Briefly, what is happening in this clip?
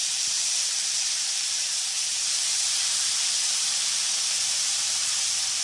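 Wet potato slices sizzling in hot tempered oil in a kadai, a steady loud hiss. The water still on the slices, just lifted from their soaking bowl, spits and steams in the oil.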